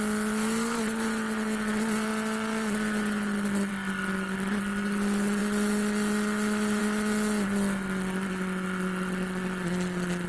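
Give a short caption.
Onboard sound of a motorcycle engine at speed on a race track, over steady wind rush.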